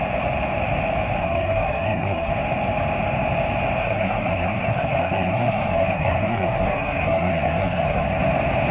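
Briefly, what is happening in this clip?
Massey Ferguson IDEAL combine harvester running while harvesting wheat.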